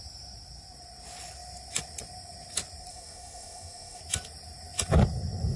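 A handheld lighter clicks about five times at the burner of an outdoor propane cooker. Just after the last click the gas catches with a low whoomp, and the burner keeps burning with an uneven low rumble.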